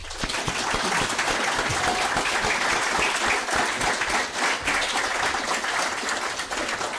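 Audience applauding, breaking out all at once and keeping up a dense, steady clapping.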